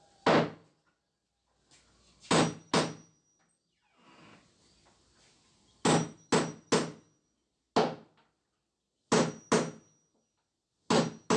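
Hammer driving nails into wooden floor planks: about eleven sharp strikes in quick groups of one to three, some leaving a short high ring.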